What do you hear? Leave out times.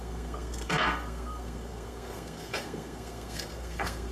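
Scattered light knocks and scrapes of a cardboard toilet-paper tube shifting on a hard plastic floor as a hedgehog moves inside it, over a steady low hum.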